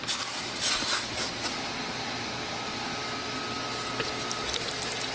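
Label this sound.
water pouring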